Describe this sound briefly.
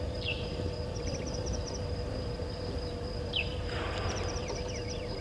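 Morning bush ambience at a waterhole.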